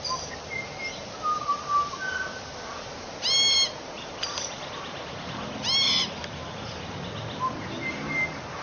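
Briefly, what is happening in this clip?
Baby Australian magpie yelling.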